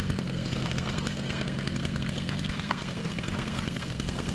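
Chainsaw running steadily as a large redwood tree is being felled.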